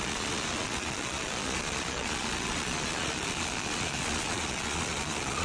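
Waterfall's falling water making a steady, even rushing noise.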